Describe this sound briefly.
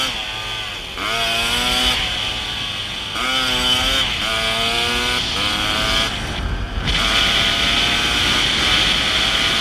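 Kawasaki KDX200 two-stroke single-cylinder dirt bike engine heard from on the bike, with heavy wind rush on the microphone.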